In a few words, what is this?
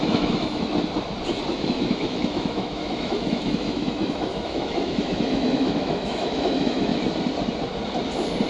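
passing train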